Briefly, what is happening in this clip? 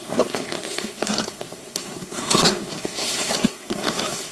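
Packing tape on a cardboard box being cut and pulled open: irregular crackling and crunching of tape and cardboard.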